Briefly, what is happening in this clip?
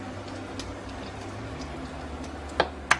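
Pans and utensils handled at the stove: a few light clicks.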